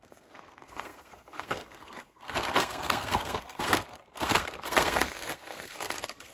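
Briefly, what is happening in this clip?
Cardboard snack-cake boxes being opened and handled while the individually wrapped plastic packs inside crinkle and rustle as they are tipped out.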